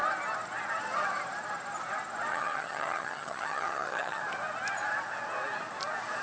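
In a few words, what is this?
goose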